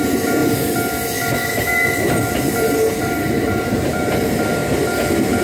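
Kintetsu electric train passing close by, its wheels rumbling and clacking over the rails. A level-crossing warning bell rings steadily over it at about two strikes a second.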